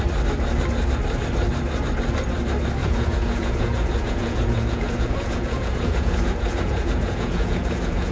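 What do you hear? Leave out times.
Old belt-driven sawmill running steadily, its blade cutting through a large log, with a low drone beneath the rasp of the cut.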